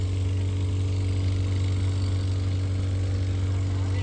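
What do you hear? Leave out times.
Motorboat engine running steadily at a constant speed, a loud, even low hum with no change in pitch.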